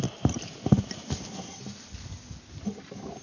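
Irregular low knocks and thumps with soft rustling, loudest about half a second in: handling noise on a stand microphone as it is moved and set in place.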